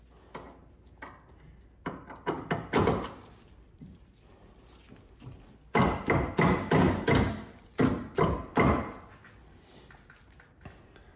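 Sharp knocks and clicks of suspension parts being worked into place by hand: a few about one and a half to two and a half seconds in, then a quicker run of louder knocks, about four a second, from about five and a half to eight and a half seconds in.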